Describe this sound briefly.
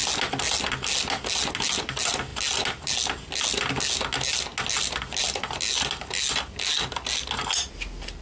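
Ratchet wrench clicking in a fast, even run as it spins an exhaust manifold nut off its stud. The nut is coming off freely.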